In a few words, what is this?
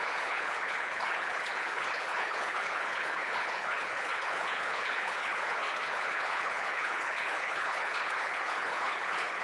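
applause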